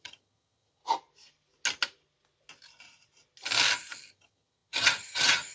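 Handling noise from fingers working on the wires and small fan motor inside the plastic housing of a mini UV nail dryer: a few sharp clicks, then two stretches of rubbing and scraping in the second half.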